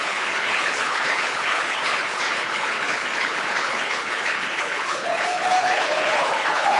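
A crowd applauding and cheering, with a few raised voices calling out over the clapping near the end. The applause greets stage separation and the ignition of the Falcon 9 second stage's engine.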